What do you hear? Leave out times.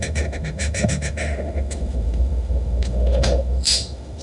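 Felt-tip marker tips scratching across paper in strokes while colouring, quiet.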